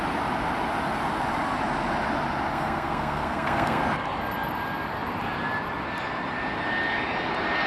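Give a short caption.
Airbus A380's four jet engines on final approach: a loud roar with a high engine whine that falls in pitch as the airliner passes low and close.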